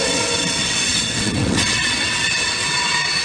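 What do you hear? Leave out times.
Loaded freight cars rolling past with steady high-pitched wheel squeal and rail clatter.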